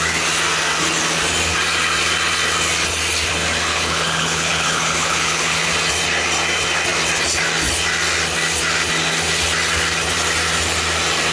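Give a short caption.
A pressure washer running steadily, its motor humming under the hiss of the water jet spraying over a car engine and engine bay.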